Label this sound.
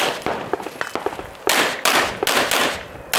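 pistol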